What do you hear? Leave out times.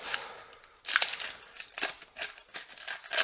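Wax paper wrapper of a 1989 Donruss baseball card pack being torn open and crinkled by hand: a run of irregular crackles and rips.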